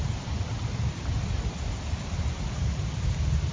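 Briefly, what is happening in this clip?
Crickets chirping faintly in a steady, rapid, high-pitched pulse.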